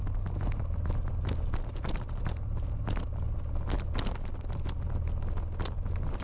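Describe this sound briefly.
Honda XL700V Transalp's V-twin engine running while riding a gravel track.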